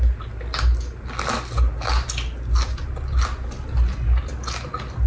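A person chewing a mouthful of barbecued pork spare rib meat close to the microphone, in a steady rhythm of a little under two chews a second.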